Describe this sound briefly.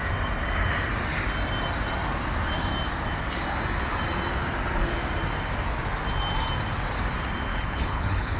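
Steady low rumble of distant road traffic.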